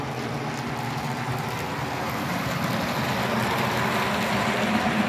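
Model diesel locomotive and its freight cars running on the layout's track: a steady motor hum and the rush of wheels on rail, growing a little louder as the train passes close about three and a half seconds in.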